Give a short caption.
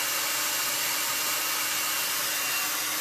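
Handheld hair dryer running steadily on high, a rush of air with a thin motor whine, blowing on freshly applied chalk paste to dry it.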